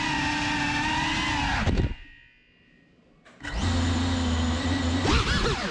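Small FPV quadcopter's electric motors and propellers whining at a steady pitch, then almost cutting out for about a second and a half around one and a half seconds in before spooling back up. Near the end the pitch swoops up and down quickly several times.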